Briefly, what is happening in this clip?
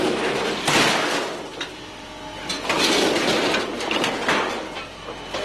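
Sheet-metal panels from a gas grill clanking and scraping as they are handled, with repeated sharp knocks in three busy stretches.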